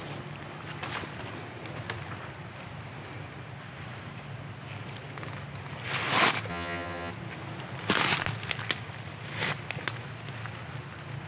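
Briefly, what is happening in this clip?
Steady high insect buzz with a faint, regular chirping under it, broken by scattered clicks, knocks and rustles.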